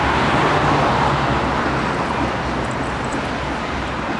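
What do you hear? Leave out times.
City street traffic: cars passing in a steady road noise that swells as each one goes by.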